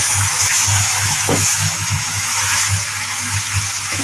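Garlic-ginger paste frying in hot oil in a steel karahi: a steady sizzling hiss, with a couple of faint knocks as a wooden spatula stirs it.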